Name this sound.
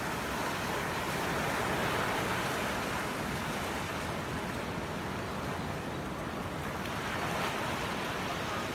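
ocean surf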